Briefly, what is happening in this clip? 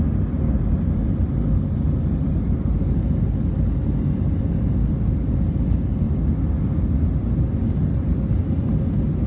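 An airliner's jet engines at takeoff thrust, heard from inside the cabin over the wing, with the low rumble of the takeoff roll. The sound is a loud, steady low roar with a faint steady hum in it.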